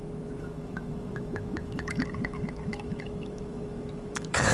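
Soju poured from a glass bottle into a small shot glass close to the microphone: faint glugging and trickling with small drips. A short, louder burst of noise comes near the end.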